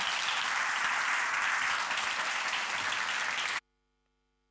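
Audience applauding, a dense patter of many hands clapping. The applause cuts off suddenly about four seconds in, leaving near silence.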